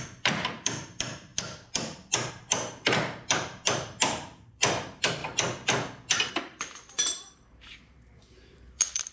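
Rapid hammer blows on metal, about three a second, working a stuck bolt loose under a VW Bay Window Bus during engine removal, slowing to a few single strikes near the end.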